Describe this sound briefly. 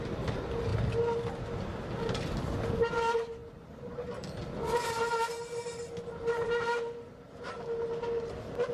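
RVZ-6 two-car tram running past close by, its running gear rumbling on the track.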